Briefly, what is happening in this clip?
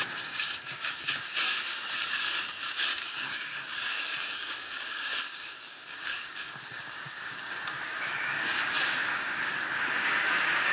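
Wind rushing over an action camera's microphone as it travels down a ski slope, mixed with the scrape of skis on snow.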